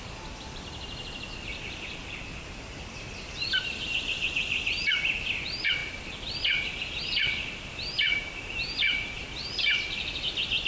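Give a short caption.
Wild birds calling in spruce forest.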